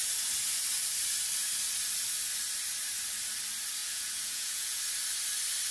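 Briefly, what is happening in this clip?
Compressed-air spray gun hissing steadily while spraying primer onto a car bonnet.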